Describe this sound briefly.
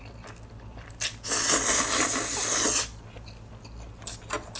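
A person slurping spicy mixed noodles (bibim-myeon) in several loud slurps.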